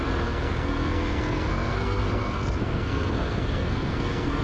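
Bajaj Pulsar NS200's single-cylinder engine pulling away under throttle, its pitch rising over the first couple of seconds and then running on at speed.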